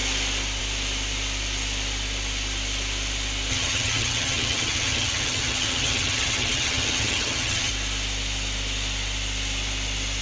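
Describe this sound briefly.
Steady low mains hum with hiss from an old videotape recording, and no other sound.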